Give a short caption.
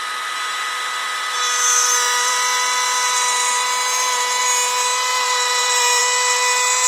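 Greenworks G24RO cordless brushless trim router spinning at its top speed with a steady high whine.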